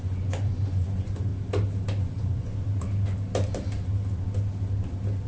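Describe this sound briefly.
Scattered light clicks and taps, unevenly spaced, as fingers press and shape a small piece of yeast dough on a silicone baking mat, over a steady low hum.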